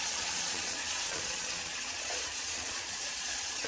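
Bathtub faucet running: water pours steadily from the spout and splashes into the empty tub.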